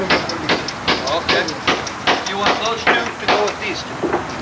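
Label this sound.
footsteps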